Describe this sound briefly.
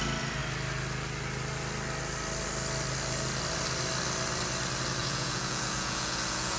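Small gasoline engines running steadily: a handheld string trimmer cutting grass, with a stand-on mower's engine alongside.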